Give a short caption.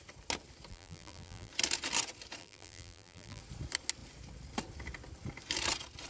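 Bicycle rolling along a wet forest track, heard from the handlebars.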